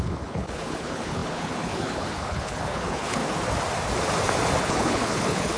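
Sea surf washing in: a steady rush of water that comes in sharply under a second in, swells about four seconds in and eases off near the end.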